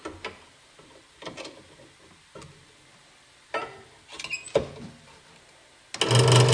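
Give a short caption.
A few soft knocks and clicks as the thin wooden board is handled on the saw table.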